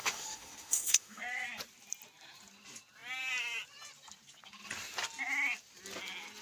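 Goats bleating, about four or five separate wavering calls a second or so apart, with a sharp knock about half a second in.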